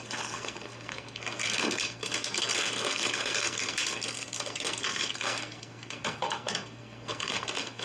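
Plastic bag of dry bread-cube stuffing mix crinkling as it is opened and handled, with the dry cubes rattling inside it, a thick run of small crackles and clicks.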